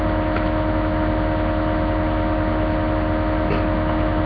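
Steady electrical hum and hiss picked up by a webcam microphone, with a faint click about three-quarters of the way through.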